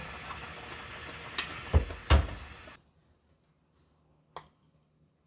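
Food cooking on the stove: a steady sizzling hiss with three clunks of a utensil against the cookware about one to two seconds in. The sound cuts off abruptly partway through, leaving near silence with a couple of faint clicks.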